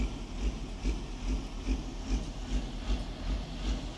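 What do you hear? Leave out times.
Heavy diesel engine running close by.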